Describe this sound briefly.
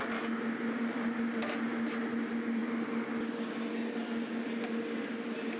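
Steady, loud mechanical drone of commercial kitchen equipment.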